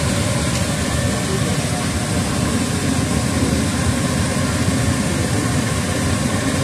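Spectra 350 metallographic polishing machine running steadily: a constant, even machine noise with a strong hiss on top.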